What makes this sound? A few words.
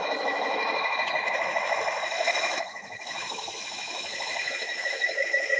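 metal lathe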